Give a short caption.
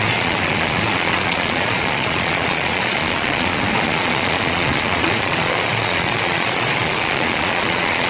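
Heavy rain falling steadily onto a flooded street and standing water: an even, unbroken hiss, with a few faint drip ticks.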